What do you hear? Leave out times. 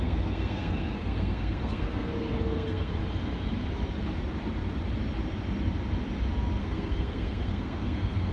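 Kinkisharyo P3010 light rail vehicle running between stations, heard from inside the car: a steady rumble of wheels on rail, with faint whining tones that slide up and down in pitch.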